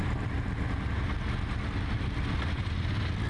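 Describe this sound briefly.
Motorcycle riding at road speed, heard from the bike with heavy wind rumble on the microphone.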